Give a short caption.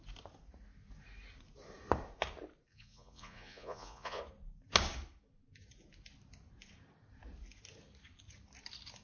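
Handling noise from a circuit-board kit with plastic toggle switches being turned over and set down: irregular clicks, rustles and knocks.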